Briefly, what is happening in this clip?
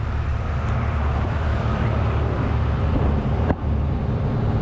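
Boat engine running steadily, with water churning and splashing between the hulls of two outrigger boats.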